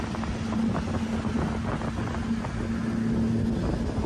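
Pontoon boat's outboard motor running under way with a steady hum, while wind buffets the microphone. The hum stops near the end.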